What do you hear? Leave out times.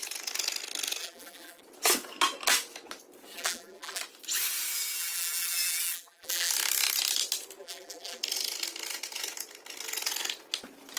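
Workshop tool sounds.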